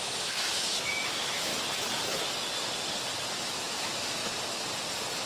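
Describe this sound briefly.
Steady outdoor hiss with a few short rustles.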